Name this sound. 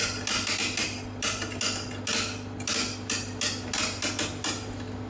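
oscilloscope knob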